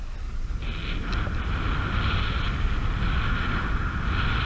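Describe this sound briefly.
Wind buffeting the microphone of a paraglider's harness-mounted camera in flight.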